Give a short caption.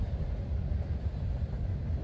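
Mixed manifest freight train rolling past at steady speed: a continuous low rumble from the wheels of its tank cars and covered hoppers on the rails.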